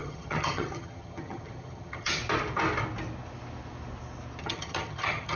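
Gutter channel being fitted by hand onto the mill: a series of sharp clicks and knocks as it is pushed and shifted into place, a few at the start, a pair around two seconds in, and a quick cluster near the end.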